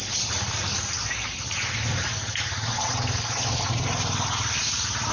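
Insects in the surrounding forest keeping up a steady, unbroken high-pitched trill.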